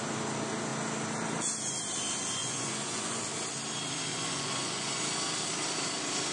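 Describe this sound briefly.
Wood-Mizer LT35 HD portable sawmill running steadily, its engine humming while the band blade saws through a log.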